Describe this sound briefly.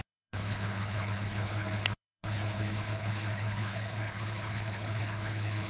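Heavy log truck's diesel engine running steadily at low revs, a constant low hum.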